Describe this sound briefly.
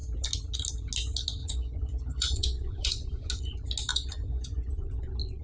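Hands handling a BEIKE QZSD-999H tripod pan head, making a scattered run of light clicks and taps as its parts are moved.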